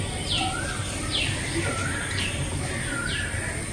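A faint bird calling over and over, about once a second: each call a short high note sliding down, then a lower wavering note.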